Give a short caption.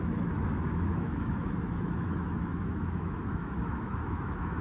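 Steady low outdoor rumble of open-air background noise.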